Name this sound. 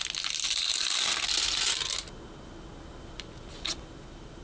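plastic wrap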